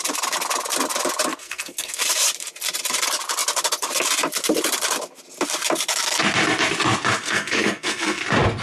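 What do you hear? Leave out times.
Knife blade cutting lengthwise through a foam pool noodle: a fast run of rubbing, sawing strokes through the foam.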